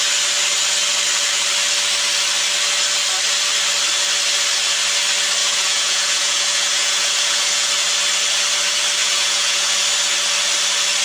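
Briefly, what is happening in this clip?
Electric grinder fitted with a sanding disc, running steadily with an even whine while a small piece of wood is pressed against the spinning disc and sanded.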